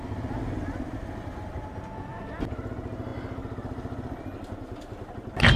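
Yamaha R15 V2 motorcycle's single-cylinder engine running steadily while riding, with one short click about halfway through. A man's voice cuts in loudly near the end.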